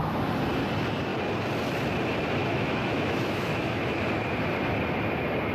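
Kyushu Shinkansen bullet train passing through the station without stopping at about 260 km/h. A loud rush of air and running noise starts abruptly, holds steady for about six seconds under a thin high whine, then fades.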